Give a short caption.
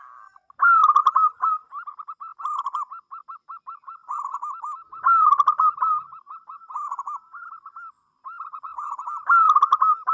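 Zebra dove (perkutut) cooing.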